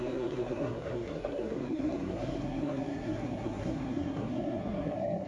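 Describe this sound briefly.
Tokyu 9000 series electric train running, its GTO-thyristor VVVF inverter whining in a few steady tones that slide slowly downward in pitch over the rumble of wheels on rail, as the train slows.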